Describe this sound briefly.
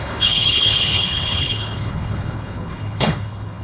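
Steady road traffic noise.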